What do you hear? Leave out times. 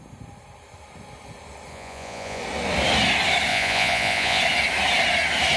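InterCity 225 express train, Mark 4 coaches with a Class 91 electric locomotive, passing at speed.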